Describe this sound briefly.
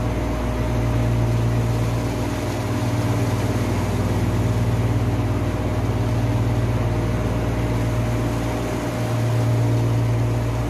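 Loud, steady drone of running air-conditioning plant machinery, compressors and fans.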